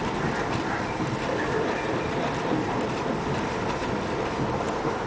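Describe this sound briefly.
New York City Subway #7 train running along its track, heard from inside the car: a steady rumble of wheels on rails, broken by scattered clicks over rail joints.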